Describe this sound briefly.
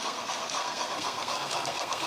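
Hornby 'Hush Hush' model steam locomotive's DCC sound decoder playing its steam running sound through the model's speaker as the train comes past at speed.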